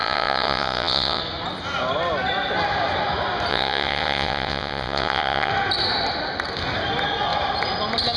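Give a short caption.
Basketball bouncing on a hardwood gym floor amid players' voices and calls, with the echo of a large hall.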